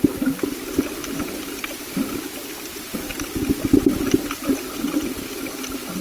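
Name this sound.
scuba bubbles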